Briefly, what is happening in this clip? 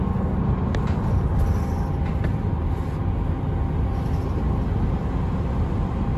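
Route bus engine and road noise heard from inside the cabin while driving.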